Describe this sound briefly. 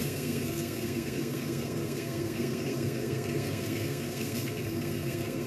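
Hot oil sizzling in a wok as fried tofu cubes are scooped out with a metal spatula, over a steady low hum.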